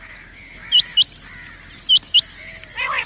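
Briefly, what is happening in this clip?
Recorded gamebird calls played as a hunting lure.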